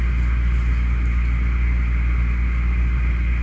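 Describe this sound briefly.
Steady low hum with a few faint, short clicks and rustles as a yarn needle is worked through crocheted stitches by hand.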